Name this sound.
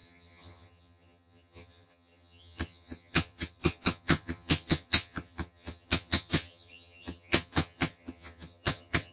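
wood chopping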